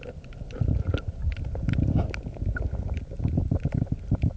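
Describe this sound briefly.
Underwater reef ambience picked up by a submerged phone: uneven low rumbling and sloshing of water that swells and fades, scattered with many short sharp clicks.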